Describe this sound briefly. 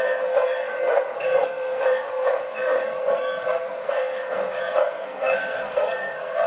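Lionel Lines 8062 O-gauge toy steam locomotive running.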